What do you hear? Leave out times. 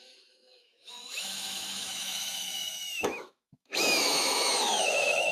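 Cordless drill driving a hole saw through a golf cart's plastic rear body panel, cutting the tail light hole.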